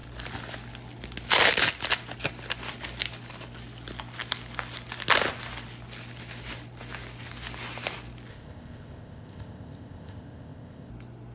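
Bubble wrap crinkling and rustling as it is pulled open by hand, with two louder rustles about one and a half seconds in and about five seconds in. The crinkling stops about eight seconds in.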